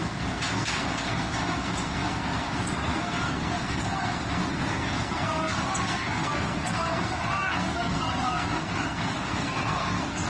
Fazenda Chiqueirão, noisy in potatoe production line machine. Poços de Caldas - MG, Brasil - noisy in potatoe production line machine with bad singer
Trabalhadores selecionando batatas para sementes em uma máquina seletora na Fazenda Chiqueirão. Poços de Caldas, MG, Brasil. Imiscuido ao ruído da máquina está um trabalhador cantando canções de rádio e executando muito mal a canção, de forma irritante pela má qualidade de sua cantoria. O som da máquina é ritmado e altamente barulhenta.